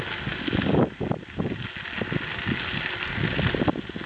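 Wind buffeting the microphone of a moving bicycle, in uneven low gusts, over a steady hiss of bicycle tyres rolling on a crushed-gravel trail.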